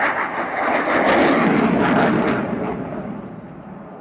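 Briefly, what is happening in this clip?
Military jet flying past overhead.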